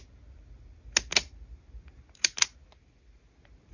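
Pink retractable ballpoint message pen being clicked: sharp double clicks (the button pressed and released) about every 1.3 seconds, each press turning the barrel to show a new printed message.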